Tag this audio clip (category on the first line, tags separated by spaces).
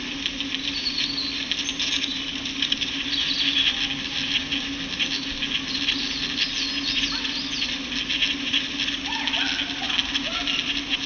Soundscapes > Nature
raspberry-pi modified-soundscape nature sound-installation weather-data natural-soundscape field-recording alice-holt-forest Dendrophone artistic-intervention soundscape data-to-sound phenological-recording